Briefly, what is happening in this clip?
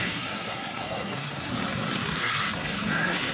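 Dirt bike engines revving up and down, several at once, with spectators talking and shouting over them.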